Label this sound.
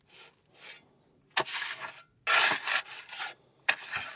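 shovel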